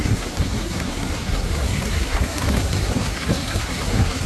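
Street ambience in heavy rain: a steady low rumble of wind on the microphone under a hiss of rain and running water.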